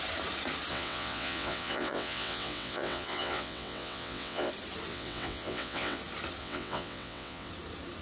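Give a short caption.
Sliced onions and ground spices sizzling in hot oil in an aluminium pot: the masala being fried down (bhuna). A steel spatula scrapes and knocks against the pot as it stirs, giving scattered clicks over a steady hiss.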